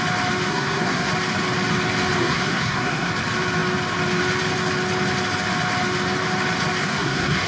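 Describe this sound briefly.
Farm machinery at a maize silage harvest running steadily, a constant high whine over the engine noise.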